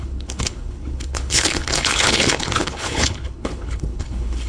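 Paper wax-pack wrapper of a 1987 Donruss baseball card pack being torn open and crinkled by hand: a dense paper rustle for about two seconds in the middle, with light taps and clicks of handling before and after.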